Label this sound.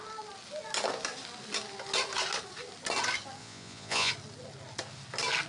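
stir-frying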